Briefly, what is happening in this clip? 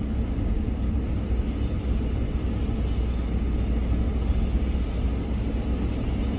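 Steady low rumble of a car driving: engine and road noise from the moving car.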